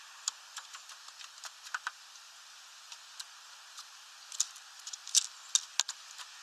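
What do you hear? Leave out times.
Great spotted woodpecker pecking at seeds on a bird feeder: irregular sharp taps and clicks, often in quick clusters of a few.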